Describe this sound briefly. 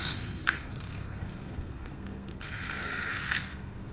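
Small toy trucks clicking sharply against a tiled floor as they are set down and handled, with two short hisses of little wheels rolling across the tiles. A low steady hum runs underneath.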